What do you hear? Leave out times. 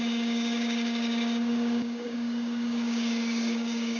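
Hand hammer striking hot rebar on an anvil.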